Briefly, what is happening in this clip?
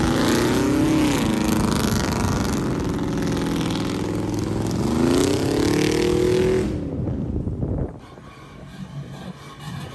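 Pickup truck engine revving hard as its wheels spin in deep mud, the pitch climbing and falling again and again over churning tyre noise.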